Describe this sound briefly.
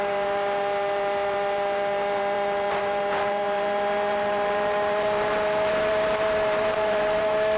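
Multiplex Shark RC airplane's motor and propeller heard from an onboard camera.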